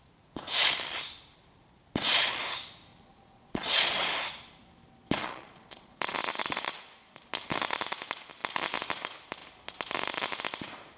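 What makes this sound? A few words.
fireworks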